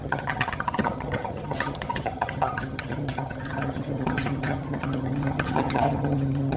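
Quick, irregular light clicks and scuffs of a German Shepherd's claws and a person's sandals on stone paving as they scramble after a ball. A steady low hum comes in about a third of the way through.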